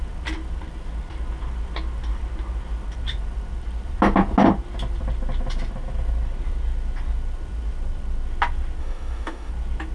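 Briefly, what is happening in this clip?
Tools and bicycle fork parts knocking and clicking as they are handled and set down in a plastic tray during a fork teardown.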